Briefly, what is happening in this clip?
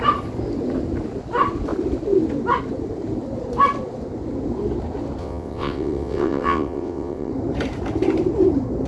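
Domestic pigeons cooing steadily, a continuous low warbling.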